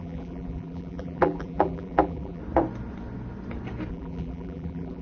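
Knife and fork clinking and tapping against a plate while cutting a sandwich: a short run of about four sharp clicks about one and a half seconds in, then fainter ticks.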